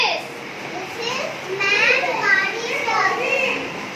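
Young children's voices, high-pitched and talking in short bursts.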